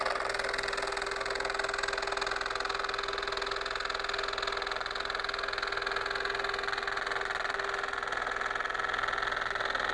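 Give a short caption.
Scroll saw running and cutting through a sheet of Kydex thermoplastic: a loud, steady machine noise with a steady whine.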